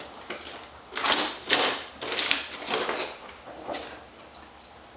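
Tools clattering and scraping as a hand rummages through an open tool case: a run of rattling bursts for about two seconds, then a single clack a second later.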